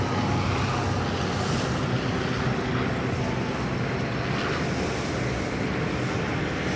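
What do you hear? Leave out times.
DHC Dash 8-400 turboprop landing, its Pratt & Whitney PW150A engines and six-bladed propellers making a steady low drone.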